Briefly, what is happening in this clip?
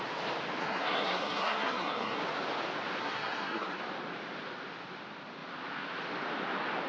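Airbus A330-300's Pratt & Whitney PW4000 turbofans during touchdown and landing roll.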